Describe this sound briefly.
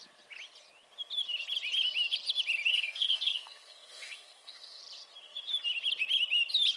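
Pine grosbeak singing.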